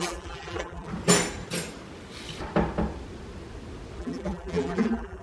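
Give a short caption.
A few scattered light knocks and clicks of a plastic spoon and plastic bowl on a table as a toddler eats.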